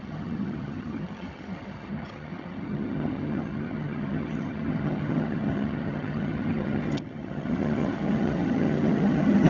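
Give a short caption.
EN57 electric multiple unit running into the station close past the platform.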